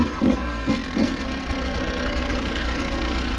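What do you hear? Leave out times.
Dirt bike engine given several quick throttle blips.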